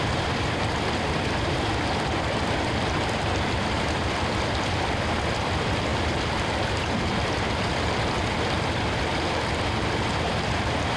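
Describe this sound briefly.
Floodwater from a broken water main flowing steadily over a concrete sidewalk and curb, welling up through the cracks between the slabs.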